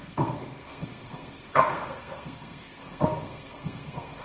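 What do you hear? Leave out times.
A small mechanically driven marionette's feet tapping on a platform fitted with microphones, the sound picked up and amplified.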